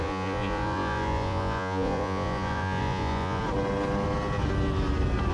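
Racing motorcycle engine heard onboard, its note sinking slowly, with two brief steps up in pitch about one and a half and three and a half seconds in.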